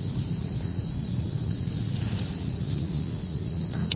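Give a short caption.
A steady, high-pitched insect drone from the surrounding forest, with a few short rustles and snaps of dry leaf litter and twigs as hands pluck termite mushrooms from the soil.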